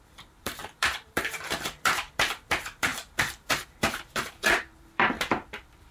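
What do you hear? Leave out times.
A deck of tarot cards being shuffled by hand.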